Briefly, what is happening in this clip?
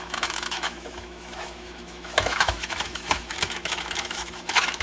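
Cordless drill-driver backing screws out of a plastic RC toy's case.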